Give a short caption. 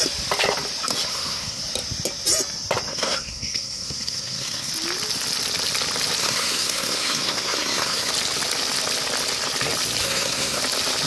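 Puris deep-frying in hot oil in a kadai: a steady sizzle as a wire skimmer turns and presses them.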